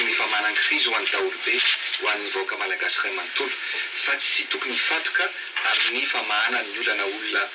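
A man speaking steadily, his voice thin and without bass.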